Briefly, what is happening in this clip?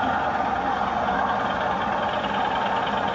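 Tiger FU-120 universal milling machine's table power feed running at its maximum feed rate of 630 mm/min: a steady mechanical whine and hum from the feed drive.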